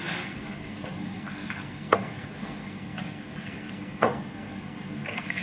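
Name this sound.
boat joint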